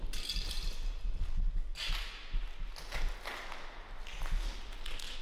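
Footsteps and scuffs across a debris-strewn floor, with scattered taps and knocks and a constant low rumble of handling on the microphone.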